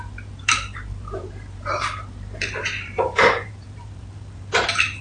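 Star-wheel adjuster of a Citroen Relay's handbrake shoes, clicked round a notch at a time by a screwdriver through the rear brake disc to slacken the shoes. A few faint, irregular clicks, the loudest about three seconds in.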